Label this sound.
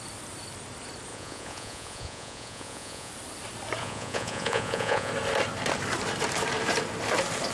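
insect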